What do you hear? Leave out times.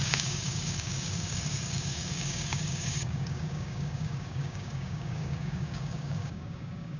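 Mottled spinefoot fillets sizzling in butter and oil in a frying pan.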